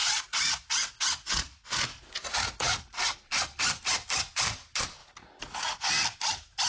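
Cordless drill run in many short trigger bursts, a few tenths of a second each, some with a brief rising whine as the motor spins up, driving screws to mount a geothermal flow center.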